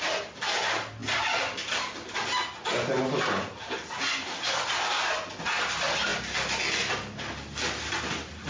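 A white 260 latex modelling balloon being twisted and squeezed by hand into a bone shape: a string of irregular rubbery squeaks and rubbing.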